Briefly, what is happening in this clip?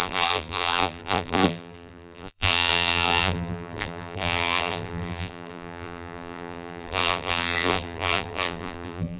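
Cordless drill running in several short bursts, fixing fiber cement siding trim around a window frame, with knocks and scraping of the boards being handled between the bursts.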